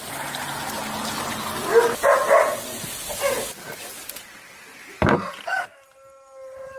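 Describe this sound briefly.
A rooster crowing among chickens.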